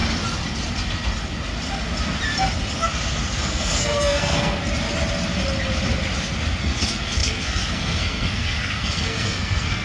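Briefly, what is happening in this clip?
Container freight train passing at close range: loaded flat wagons rolling by with a steady rumble of wheels on rail.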